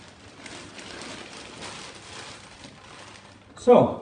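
Thin plastic bag being handled, crinkling and rustling on and off. A man says a short word just before the end.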